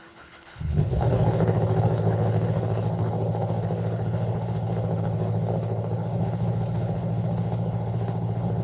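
2022 Subaru BRZ's 2.4-litre flat-four boxer engine starting up: it catches about half a second in, runs a little louder for a moment, then settles into a steady, loud idle. It breathes through unequal-length catless headers and a catback exhaust.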